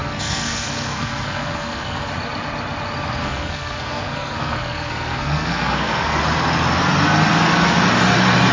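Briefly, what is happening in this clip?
Heavy engine of the well-plugging rig running steadily.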